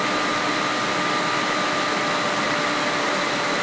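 Steady fan-like hiss with a faint hum of several steady tones, unchanging throughout.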